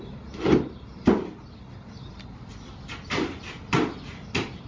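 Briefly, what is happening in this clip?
Skateboard clacking on concrete: a series of sharp, separate knocks.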